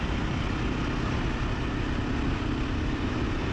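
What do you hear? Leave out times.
KTM 520 dirt bike's four-stroke single-cylinder engine running steadily while the bike is ridden, with noise from the ride mixed in.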